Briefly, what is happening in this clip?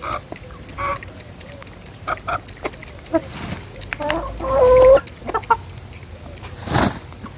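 Flock of hens clucking softly and pecking feed off bare dirt.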